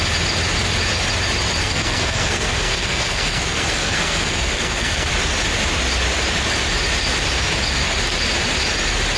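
Steady rush of a nearby river at night, with crickets chirping faintly and high above it.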